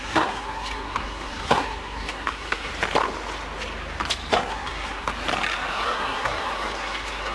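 A tennis rally on a hard court: a sharp racket strike on the ball about every second and a half, with fainter bounce knocks between. Underneath runs the steady murmur of the arena crowd, which swells slightly near the end.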